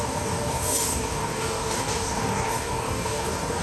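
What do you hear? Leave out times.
Steady mechanical drone with a constant hum, with a few light metal clinks of cutlery on the iron plates.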